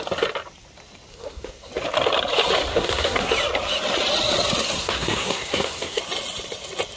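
Radio-controlled scale crawler truck working its way over rocks: its small electric motor and gears whirring with a dense clicking and crunching of tyres on stone, louder from about two seconds in and easing off near the end.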